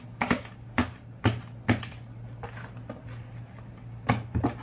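Irregular sharp clicks and knocks of things being handled on a desk, a cluster in the first two seconds and a few more near the end, over a steady low hum.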